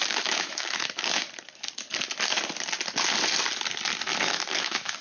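Metallised foil blind-box pouch being crinkled and torn open by hand: dense, continuous crackling with a slight lull about two seconds in.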